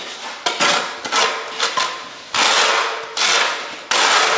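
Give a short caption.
Floor-tiling work: a run of short scraping strokes and knocks as ceramic floor tiles are bedded into tile adhesive and tapped down with a rubber mallet. The strokes come in quick bunches with short pauses between them.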